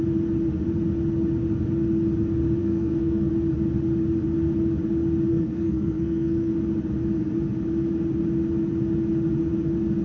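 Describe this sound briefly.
Cabin noise of a Boeing 787-9 taxiing with its engines at idle: a steady drone with one strong, constant hum.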